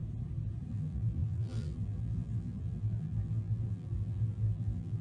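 Steady low room hum, with one brief soft hiss nearly two seconds in.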